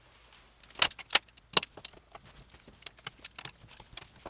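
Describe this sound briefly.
Metal clinks and clanks as the hubcap and front wheel come off a 1938 Chrysler.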